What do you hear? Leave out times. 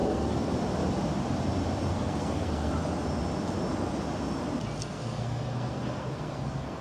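Low-floor electric tram rolling slowly around a tight turning loop: a steady low running hum and wheel-on-rail rumble.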